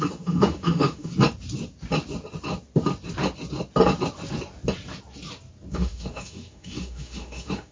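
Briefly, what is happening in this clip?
Pestle grinding in a mortar, with irregular scrapes and knocks.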